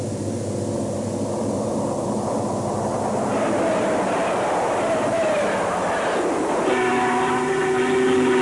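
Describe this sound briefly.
Union Pacific diesel streamliner running past with a steady rumble of engines and wheels.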